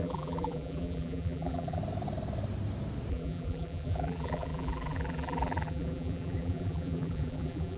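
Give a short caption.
Raccoon kits chirping: about four short, trilling calls.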